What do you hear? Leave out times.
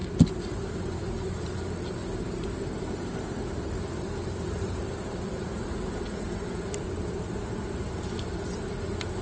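Honey bees humming steadily over an open hive box.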